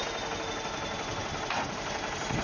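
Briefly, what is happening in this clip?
Crawler bulldozer's diesel engine running hard with a rattling clatter as it works over brick rubble.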